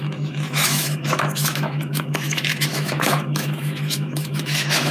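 Pages of a large picture book being turned and handled: several short papery swishes and rustles, with a steady low hum underneath.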